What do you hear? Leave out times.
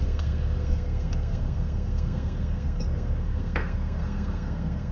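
Diesel engine of the all-terrain crane running steadily with a low rumble, with a few light clicks and knocks over it.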